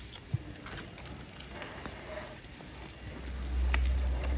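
A small bicycle being handled and set off on, with faint clicks and knocks from the bike. A low rumble comes in past the middle.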